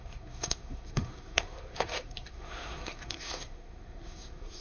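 Soft rustling and a few light clicks as a trading card in a clear plastic sleeve is handled and slid into a rigid plastic card holder.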